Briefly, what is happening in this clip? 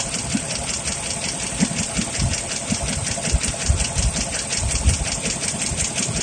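1941 Buick Special's overhead-valve straight-eight engine idling steadily, with a fast, even ticking over its running.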